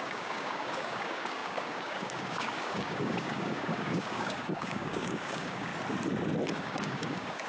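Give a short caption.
Steady rush of river water and wind on the microphone.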